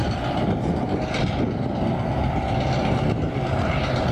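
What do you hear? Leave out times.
Diesel locomotive engine running steadily with a low note as the locomotive moves slowly toward the listener.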